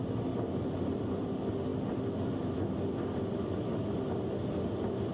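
BMW 130i's straight-six engine running steadily at motorway speed, heard from inside the cabin over a constant loud rush of wind and tyre noise.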